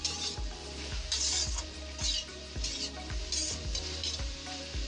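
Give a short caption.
Metal ladle scraping and turning chopped okra around a metal kadhai, about ten quick scraping strokes, over the sizzle of the okra frying in mustard oil.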